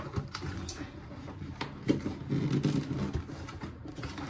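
Hands working at a taped cardboard shipping box, trying to get it open: scattered taps, scrapes and rustles of cardboard and tape, with a few sharper clicks.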